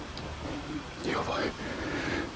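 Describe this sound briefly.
Hushed, whispered voice.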